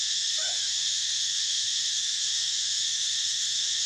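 Steady high-pitched chorus of insects, unbroken and even, with one brief faint chirp about half a second in.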